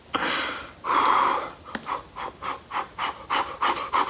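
A man's nervous breathing: two long breaths, then quick short panting breaths, about five a second.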